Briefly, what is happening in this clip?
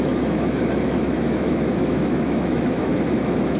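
Steady cabin drone of an Airbus A320-214 climbing after take-off, inside the cabin: its CFM56 engines and the rush of air over the fuselage make an even, deep rumble.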